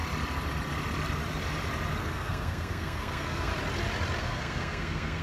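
Street traffic noise: vehicle engines running with a steady low rumble.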